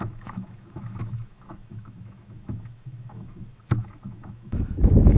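Kayak on the sea: irregular small knocks, clicks and splashes of water and gear against the hull while a fish is reeled in. About three and a half seconds in there is a sharper knock, and a second later wind starts rumbling on the microphone.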